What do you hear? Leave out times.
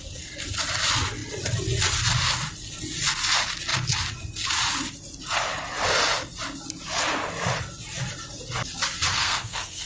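Hands digging into dry, gravelly dirt and crushing clumps of it, with gritty crunching and loose grains falling, in quick irregular strokes.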